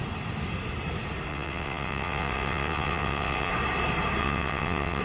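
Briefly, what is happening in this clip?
Freight train wagons rolling along the track and receding, with a steady high ringing over the rolling noise.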